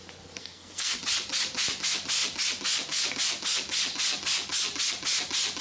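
A barber's hands rubbing briskly over hair and scalp in a head massage, about four even strokes a second, starting about a second in and cutting off suddenly near the end.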